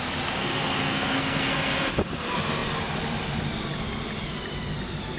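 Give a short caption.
Rear-loading garbage truck's diesel engine running as the truck drives slowly along.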